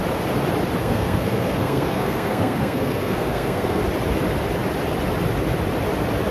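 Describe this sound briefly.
Shallow stream flowing fast over rocks and boulders, a steady rush of water without a break.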